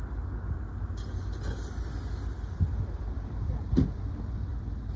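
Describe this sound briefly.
Low, steady rumble of a distant diesel freight locomotive approaching slowly.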